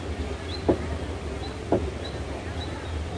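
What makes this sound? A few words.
footsteps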